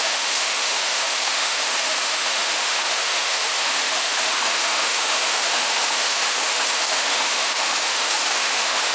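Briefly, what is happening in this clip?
Steady soft rain falling: an even hiss of many small drops, mostly high-pitched with little low rumble.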